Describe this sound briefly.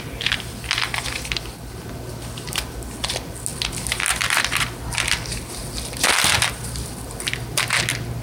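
Crinkling and rustling of a small handmade bag filled with wrapped candy as it is squeezed and handled, in irregular bursts.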